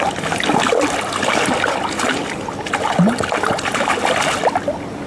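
A hooked grayling splashing at the surface beside a landing net, a run of irregular splashes that stops about four and a half seconds in.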